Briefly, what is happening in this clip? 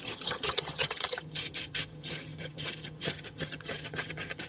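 Slime being squeezed, stretched and pulled by hand, giving a run of small crackles, clicks and pops.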